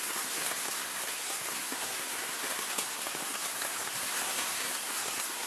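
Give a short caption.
Heavy rain falling steadily on a tent, heard from inside.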